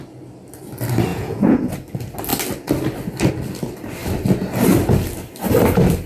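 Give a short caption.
Packing tape being ripped off a cardboard carton and the flaps pulled open, in a series of irregular tearing and scraping noises.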